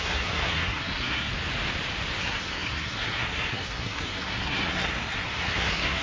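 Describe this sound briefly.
Steady rushing wind noise from airflow hitting a camera mounted outside the cockpit of a Schweizer SGS 1-34 sailplane in flight.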